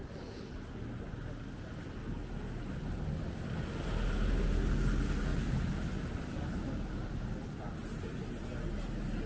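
Outdoor street noise on a wet high street: a continuous rush with a low rumble that swells to its loudest around four and a half seconds in and then eases off.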